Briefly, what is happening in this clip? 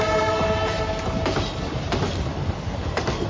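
Passenger coaches rolling past close by, their wheels clattering steadily over the rail joints.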